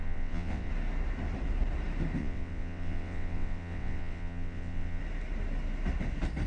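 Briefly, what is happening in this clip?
Kotoden 1080-series electric train running along the line, heard from inside its cab: a steady low rumble of wheels and running gear, with a clack now and then as the wheels pass rail joints.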